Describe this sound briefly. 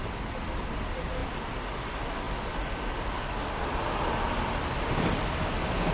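Outdoor town-square ambience: a steady hiss of distant road traffic and city noise, with a few brief low knocks.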